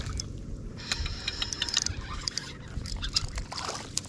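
Water sloshing against a bass boat over a low wind rumble, with scattered small clicks. Near the end comes a short splash as a small hooked bass thrashes at the surface beside the landing net.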